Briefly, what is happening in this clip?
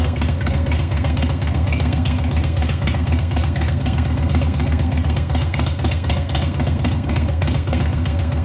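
Harley-Davidson Heritage Softail's big-bore 1550 cc V-twin with 211 cams, idling steadily with a loud, even low pulse.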